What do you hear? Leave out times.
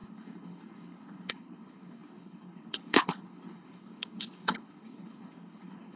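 Clear plastic shrink wrap being peeled off a trading-card hobby box, crackling in short, sharp, irregular snaps.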